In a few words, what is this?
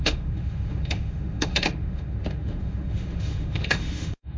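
wrench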